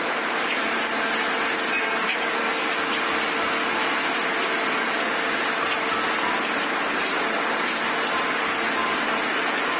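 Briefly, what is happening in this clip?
Trommel screen washing plant running: a loud, steady mechanical din of the rotating drum, motors and tumbling gravel, with a faint steady hum underneath.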